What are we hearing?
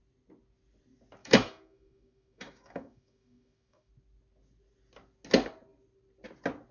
Sound effects > Objects / House appliances
DOORAppl-Samsung Galaxy Smartphone Copier, Open, Close Nicholas Judy TDC
A copier door opening and closing.
foley, open, Phone-recording